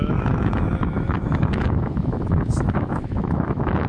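Strong wind buffeting the microphone, a heavy low rumble with no let-up.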